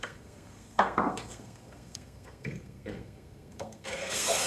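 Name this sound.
drill driver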